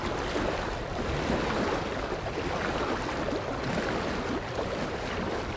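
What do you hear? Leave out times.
Steady rushing of running water, swelling and easing irregularly, with no pitched sounds in it.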